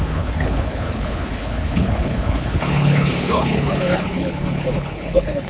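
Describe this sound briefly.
A vehicle engine running steadily at idle, with indistinct voices in the background.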